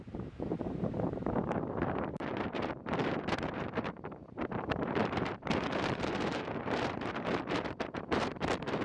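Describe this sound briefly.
Wind buffeting the microphone in strong, uneven gusts over a burning wildfire, with dense crackling throughout.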